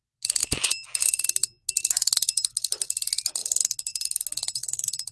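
Ultim mechanical fidget coin being twisted: fast runs of clicking as its spring-loaded balls snap along the center track, with a slight ringing, "a little tingy". The clicking starts about half a second in and pauses briefly twice.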